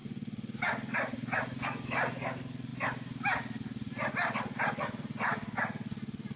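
A dog barking repeatedly in quick, short barks, about three a second, starting about half a second in.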